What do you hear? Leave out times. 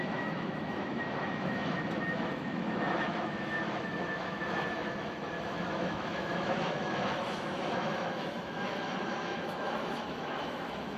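Airbus A320-200 airliner's jet engines on final approach.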